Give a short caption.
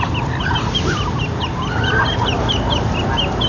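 Muscovy ducks making soft, short clucking calls.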